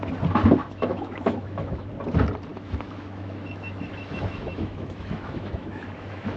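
Knocks and clatter aboard a small fishing boat over a steady low hum, with a quick run of about seven high beeps about halfway through.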